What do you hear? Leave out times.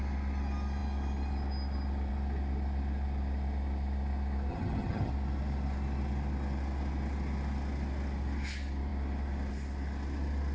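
Heavy truck's diesel engine pulling a house on a multi-axle removal trailer, running with a deep steady drone.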